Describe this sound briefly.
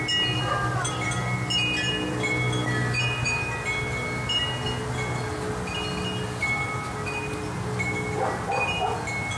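Chimes ringing.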